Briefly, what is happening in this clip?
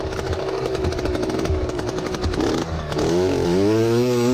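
Dirt bike engine under way on a rough trail.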